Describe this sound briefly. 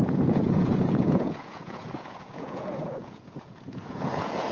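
Wind rushing over the microphone and skis hissing and scraping over packed snow during a fast downhill run.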